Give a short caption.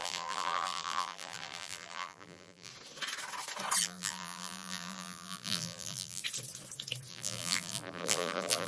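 Teeth being brushed with a manual toothbrush: wet scrubbing strokes.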